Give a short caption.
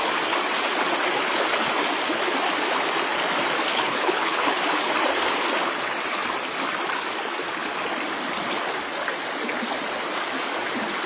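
Small river running.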